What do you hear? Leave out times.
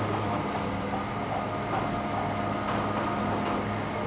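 Bakery machinery humming steadily.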